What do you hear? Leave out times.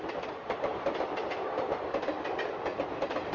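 Electric locomotive horn.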